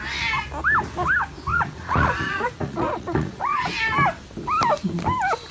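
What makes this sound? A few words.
puppy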